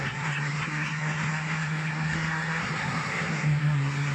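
Suzuki Grand Vitara V6 engine held at high revs under heavy load as the 4x4 ploughs through deep mud, a steady engine note with a brief extra rev about three and a half seconds in.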